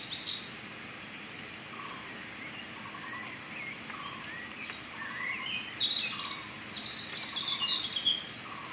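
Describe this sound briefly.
Several birds chirping and singing, with short overlapping calls and a note repeated again and again, over steady background noise with a faint low hum.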